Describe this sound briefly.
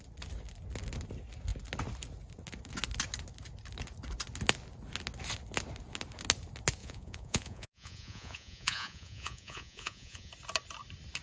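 Small campfire of dry twigs and sticks crackling.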